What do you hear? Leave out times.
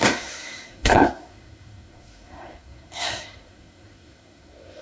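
A few sharp clicks and soft rustles of paper and phone being handled close to the microphone, with faint breaths.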